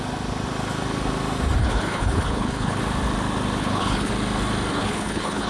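Generac iQ3500 inverter generator's 212cc OHV engine running steadily with eco mode off, giving a quiet, even hum. A brief low rumble comes about one and a half seconds in.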